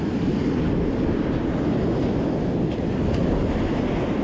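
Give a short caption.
Ocean surf breaking and washing up the beach, under a steady low rumble of wind on the microphone.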